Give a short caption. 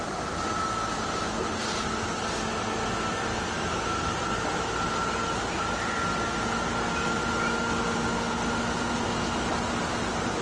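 Hamburg U-Bahn DT3-E metro train heard from the driver's cab while running at speed: a steady whine from the electric traction motors over wheel and track running noise.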